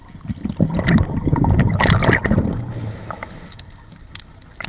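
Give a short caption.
Scuba diver breathing through a regulator underwater.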